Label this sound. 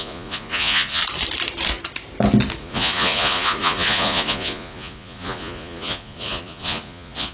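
card pack wrapper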